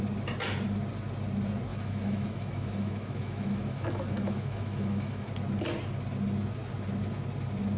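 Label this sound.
scissors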